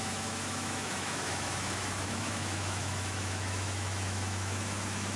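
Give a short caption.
Komatsu PC1250 excavator's six-cylinder diesel engine running steadily with a deep hum, a steady hiss over it.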